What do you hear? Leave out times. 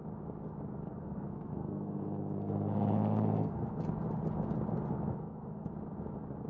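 1979 Datsun 280ZX's L28 inline-six on triple Weber carburettors, through an HKS Hi-Power exhaust, accelerating through the gears.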